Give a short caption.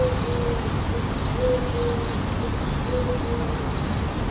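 A dove cooing: low coos in about four short phrases of one or two notes each, with faint chirps of small birds behind.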